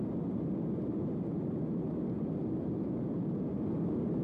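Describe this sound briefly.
Steady cabin noise of a Boeing 737-500 climbing out after takeoff: its CFM56-3 turbofan engines and the airflow over the fuselage, heard from inside the cabin as an even low rumble.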